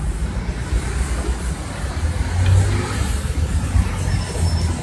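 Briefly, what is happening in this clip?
Low, steady rumble of outdoor street background noise.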